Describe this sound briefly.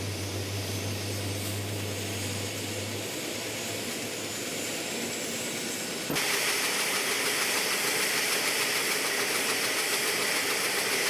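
AH-64D Apache Longbow attack helicopter running on the ground with its rotor turning: the whine of its twin turboshaft engines rises in pitch over a rapid rotor beat.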